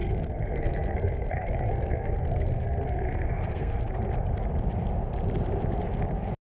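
Wind rushing over the microphone of a camera riding along on a moving bicycle, a loud steady rumble that cuts off abruptly near the end.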